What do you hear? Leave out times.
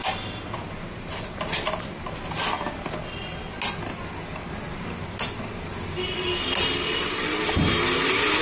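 Ceiling fan being tested through a stepped rotary fan regulator: a few sharp clicks from the switchboard.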